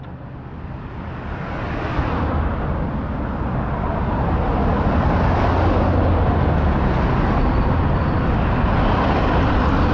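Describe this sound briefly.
Road traffic: cars passing and a heavy dump truck approaching, with a deep engine rumble under the tyre noise.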